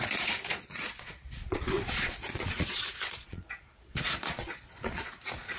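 Cardboard box and polystyrene foam packing being handled: irregular rustles, scrapes and light knocks, with a brief lull a little past the middle.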